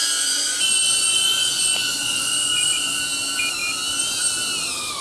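DJI Avata FPV drone's ducted propellers whining at a steady speed while the drone sits on the ground. Near the end they spin down, the whine falling in pitch and fading out.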